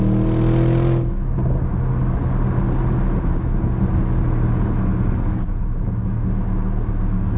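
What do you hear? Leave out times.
Audi RS Q8's twin-turbo V8 exhaust, with its large resonator deleted, running steadily at highway speed, heard close to the tailpipes over road noise.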